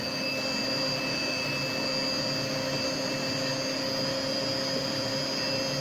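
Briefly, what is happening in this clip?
Electric food processor motor running steadily with a high whine while grinding roasted eggplant.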